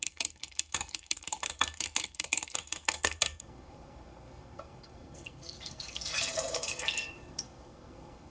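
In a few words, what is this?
gas stove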